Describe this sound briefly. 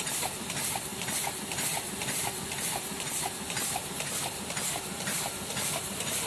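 Automatic double-crimping paper bowl forming machine running: a steady mechanical hum with an even, rapid rhythm of clacks from its cycling forming mechanism.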